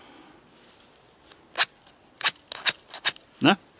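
Miniature ferrocerium fire steel built into a Victorinox pocket knife, scraped in five quick, sharp strokes in the second half, striking sparks.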